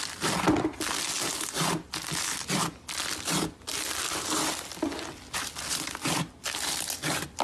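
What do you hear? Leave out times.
Thick, porous slime being squeezed and kneaded by hand, giving crackling, crinkly squelches as air pockets are pressed out.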